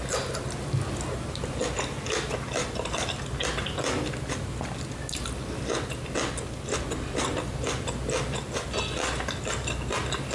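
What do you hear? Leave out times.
Close-miked chewing and mouth sounds of a person eating spicy noodle soup, with many small irregular clicks and a few longer wet patches.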